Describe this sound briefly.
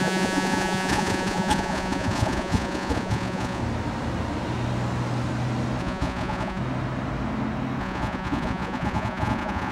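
Alstom NS-16 rubber-tyred metro train pulling out of the station and accelerating away.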